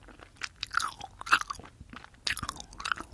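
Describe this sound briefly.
Close-up chewing of sour sugar-coated Fini gummy candies, a steady run of sharp little mouth clicks and smacks, picked up on a binaural microphone.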